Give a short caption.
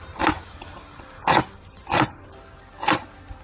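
A kitchen knife chopping shallots on a cutting board.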